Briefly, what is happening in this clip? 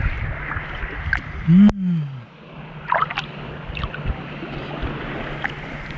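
Shallow seawater sloshing and splashing around a hand-held camera as a hand scoops through the water.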